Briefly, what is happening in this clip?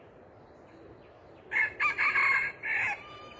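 Red junglefowl rooster crowing.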